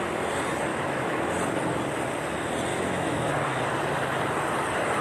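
Floodwater rushing hard across a road, a steady churning wash of fast-flowing water.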